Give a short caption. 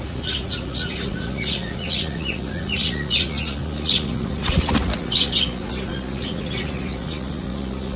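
Flock of fantail pigeons feeding on millet, wings flapping now and then, with small birds chirping and a steady low background noise.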